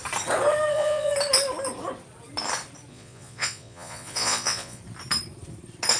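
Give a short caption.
Puppy whining.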